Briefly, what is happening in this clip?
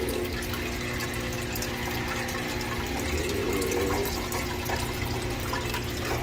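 Aquarium water trickling and dripping faintly over a low steady hum.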